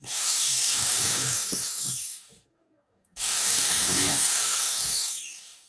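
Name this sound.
power drill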